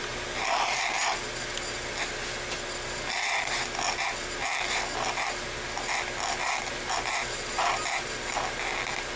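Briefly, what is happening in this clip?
Pointed dip-pen nib scratching across paper while writing calligraphy.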